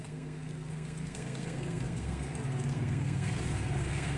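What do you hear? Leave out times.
Kitchen tap running while chicken feet are rinsed and rubbed by hand under the stream, water splashing into a plastic colander in a steel sink.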